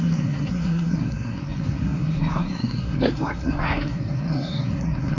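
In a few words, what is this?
jeep engine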